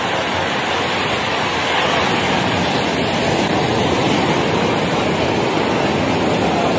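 Ocean surf breaking and washing up on a sandy beach: a steady rushing wash that swells slightly about one and a half seconds in.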